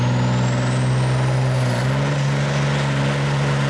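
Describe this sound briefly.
Volvo pulling truck's diesel engine running flat out under load as it drags a weight-transfer sled.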